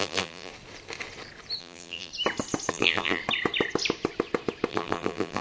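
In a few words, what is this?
sand scraping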